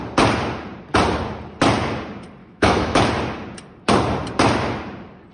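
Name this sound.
pistol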